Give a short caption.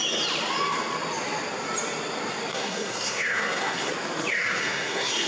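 Forest ambience of wild animal calls.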